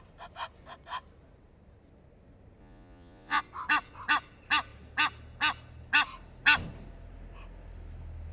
Amsterdam, Nederlands - Egyptian geese
Egyptian goose (Nijlgans in nederlands). Along a quiet canal, two geese are afraid because I'm near.